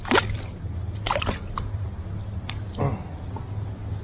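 Water splashing once sharply beside a fishing kayak, followed by a few light knocks and taps, over a steady low hum.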